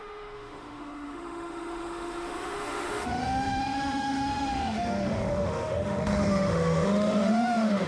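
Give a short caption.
Scale RC model airplane's piston engine and propeller: the engine note falls as it throttles back.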